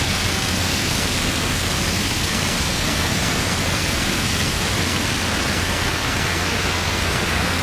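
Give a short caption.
Robinson R22 helicopter in flight: a steady, loud rush of airflow and rotor noise with a constant low hum underneath, unchanging throughout.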